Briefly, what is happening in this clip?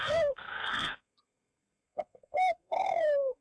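Green pigeons (punai) calling.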